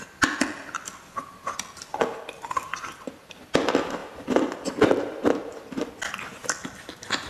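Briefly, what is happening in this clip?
Close-miked biting and chewing of pieces of a baked-clay gullak (terracotta money bank): dense, irregular crunches and crackles.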